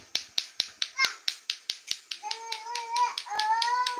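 Sharp, evenly spaced clacks, about four to five a second, keep up a steady rhythm. From about halfway through, a high voice holds a long, steady sung note over them.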